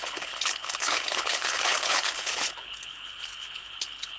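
Plastic packaging crinkling and rustling as a pouch is opened and rummaged through for about two and a half seconds, then a single sharp click near the end. Under it runs a steady high-pitched chorus of frogs and insects.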